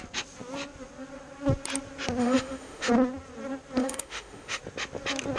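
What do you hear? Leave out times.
Many honeybees buzzing around an opened hive in a steady hum, with many sharp clicks and knocks scattered throughout. The bees are agitated and defensive, which the beekeeper puts down to the approaching thunderstorm.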